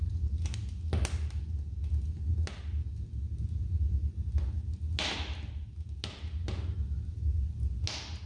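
Wood logs burning in an open fireplace: irregular sharp crackles and pops a second or two apart, the loudest about five seconds in trailing off in a brief hiss, over a steady low rumble.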